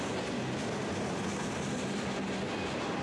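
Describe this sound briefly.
Freight train of covered hopper cars rolling past close by: a loud, steady clatter of steel wheels on the rails.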